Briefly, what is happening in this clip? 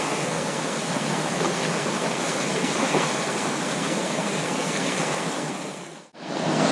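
River rapids rushing steadily over rocks.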